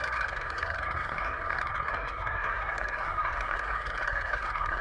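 Tractor engine running steadily while towing a trailer along a road: a constant low rumble with a steady high whine over it.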